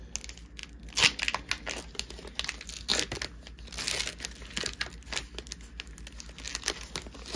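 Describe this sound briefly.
Foil Pokémon booster pack wrapper being torn open and crinkled by hand.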